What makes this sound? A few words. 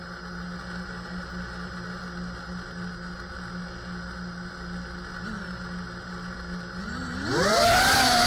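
drone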